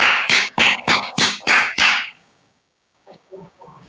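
Hand clapping: about eight sharp claps at an even pace of three to four a second, stopping a little after two seconds in.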